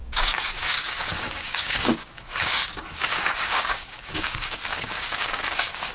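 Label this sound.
clock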